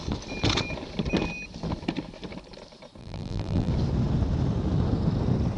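Hang glider touching down: a run of knocks and rattles from the base-bar wheels and frame meeting the grass, with two short squeaks. After a brief lull, steady wind rush buffets the microphone as the glider flies another approach.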